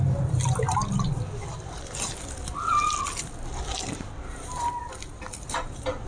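Hands kneading wet clay mixed with fine straw chaff, making squelching and rustling noises. A bird chirps twice in the background, and a sharp click comes near the end.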